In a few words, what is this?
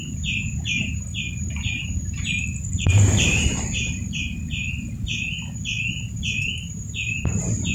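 chirping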